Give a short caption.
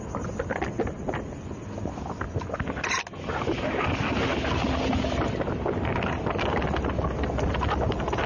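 Wind buffeting the microphone over the rumble of a Onewheel's single wheel running over a dirt trail at about 13–14 mph. Many small clicks and knocks come from the rough ground.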